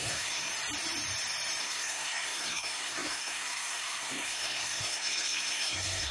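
Steady airy hiss of a Creality Falcon2 laser engraver's air assist and fans running, with a few faint soft knocks as the machine is handled. A low hum comes in near the end.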